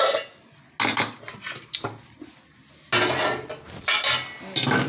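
Steel spoon scraping and clinking against a bowl of fried onions, in several short bursts with pauses between.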